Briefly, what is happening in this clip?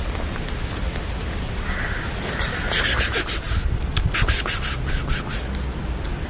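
Two cats eating wet cat food from a plate.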